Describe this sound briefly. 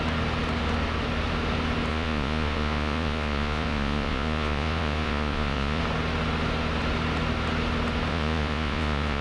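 Cessna 152's four-cylinder Lycoming engine and propeller droning steadily in cruise flight, heard inside the cabin together with airflow noise.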